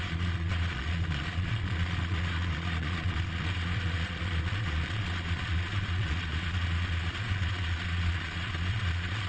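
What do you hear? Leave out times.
Lotus Elise engine pulling steadily uphill, heard from the open cockpit under a heavy rush of wind and road noise.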